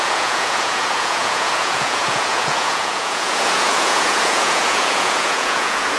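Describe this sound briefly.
Shallow river rushing steadily over a stony bed.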